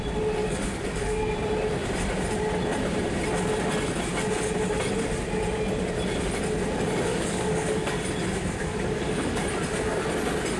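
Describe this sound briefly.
Freight train's boxcars and tank cars rolling past, a steady loud rumble with clickety-clack of the wheels on the rail, heard from inside a car.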